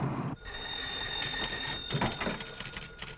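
Telephone bell ringing, one ring of about a second and a half starting about half a second in, followed by faint clicks.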